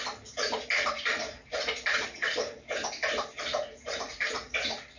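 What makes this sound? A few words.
dog drinking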